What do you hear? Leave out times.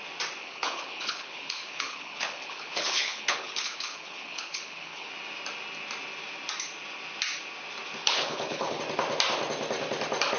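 Two metal spatulas chopping and scraping on a frozen steel ice-cream pan, mixing chocolate wafer pieces into the ice cream base: a rapid run of metal clicks and clanks.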